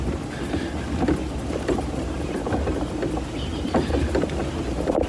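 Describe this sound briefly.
Electric golf cart driving over uneven ground.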